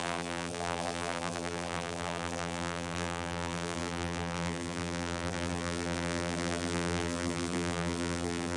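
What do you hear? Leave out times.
Ocean surf breaking and washing around coastal rocks: a steady rush of water.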